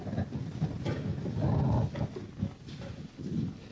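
Low, muffled shuffling and bumping of a congregation sitting back down, with a louder swell a little under two seconds in.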